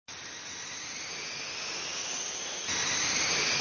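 Parrot AR.Drone quadcopter's electric motors and propellers running: a steady whirring hum with a high whine that slowly rises in pitch. It starts abruptly just after the start, gets louder about three seconds in, and cuts off abruptly.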